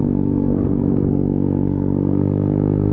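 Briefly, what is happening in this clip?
Motorcycle engine heard from the bike.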